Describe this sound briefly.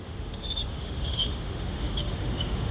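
Jupiter sound made from spacecraft data.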